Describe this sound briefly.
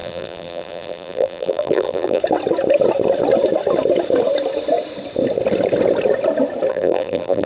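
Scuba diver breathing through a regulator underwater.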